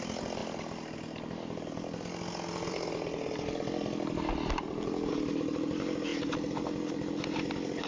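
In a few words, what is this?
chainsaw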